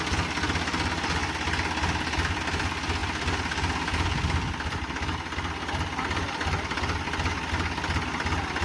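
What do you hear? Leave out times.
Diesel tractor engine running steadily with a fast, pulsing throb while it works a front-mounted crane boom.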